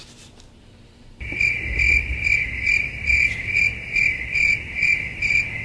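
Crickets chirping in an even, steady rhythm of about two to three chirps a second. The chirping cuts in abruptly about a second in, after a quiet pause.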